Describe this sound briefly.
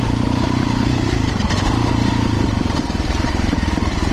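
Dirt bike engine running under way, its note rising and falling as the rider works the throttle over rough farm tracks.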